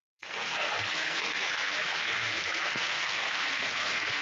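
Shallow rocky creek running: a steady rush of water that starts abruptly about half a second in.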